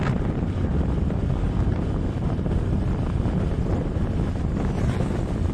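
Loud, steady wind buffeting the microphone of a camera moving along a road, with a low rumble underneath.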